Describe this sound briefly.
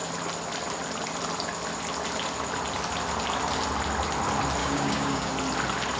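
Chicken hang le curry simmering in a wide metal pan, a steady patter of many small bubbles popping.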